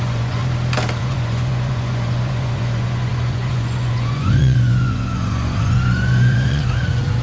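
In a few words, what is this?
motorcycle exhaust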